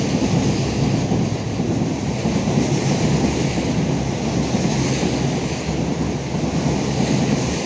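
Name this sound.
freight train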